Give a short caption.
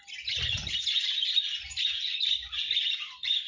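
A flock of budgerigars chirping and chattering continuously in a dense, busy chorus.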